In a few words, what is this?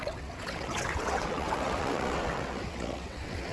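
sea water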